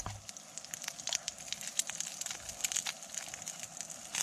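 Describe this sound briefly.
Eggs frying in oil in a nonstick pan, sizzling and crackling steadily.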